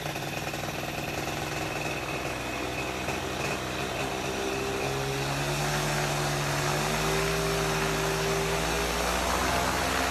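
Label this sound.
paramotor engine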